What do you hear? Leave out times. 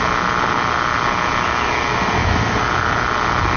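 Steady hiss and hum of an old camcorder recording with nothing in front of it, with a faint whirring tone that wavers slowly.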